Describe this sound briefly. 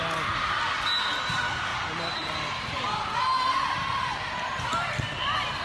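Gymnasium hubbub: many overlapping voices of players and spectators in a large hall, with a few sharp thuds of volleyballs hitting the hardwood floor or players' arms.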